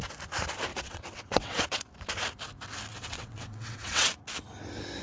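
Irregular scraping and rustling handling noise with sharp clicks. The loudest burst of scraping comes about four seconds in, over a faint low steady hum.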